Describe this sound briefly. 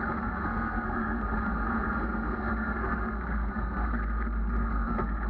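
Motorcycle engine running at a steady, low village speed, holding an even note, with wind rumble on the bike-mounted microphone.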